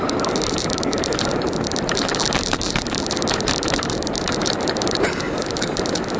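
Wind buffeting the microphone of a camera on a moving bicycle, with road and tyre noise underneath: a steady, loud rush.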